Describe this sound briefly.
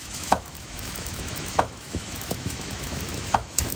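Irregular knocks and clicks of a plastic basket being set down and opened and items taken out and put down on a wooden table, with one louder knock late on.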